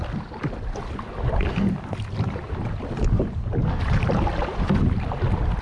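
River water rushing and splashing around a small paddled whitewater boat moving through current, with a single sharp knock about three seconds in.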